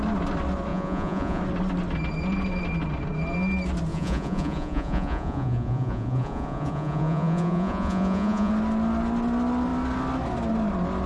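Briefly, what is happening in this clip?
Peugeot 205 Rallye Group A's 1.3-litre four-cylinder engine driven hard on a rally stage.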